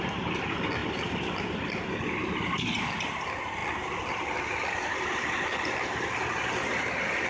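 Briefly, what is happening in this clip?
Steady street noise of idling heavy engines and traffic.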